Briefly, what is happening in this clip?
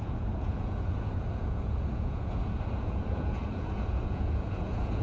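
Freight train rolling past.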